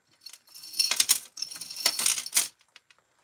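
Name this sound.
jewelry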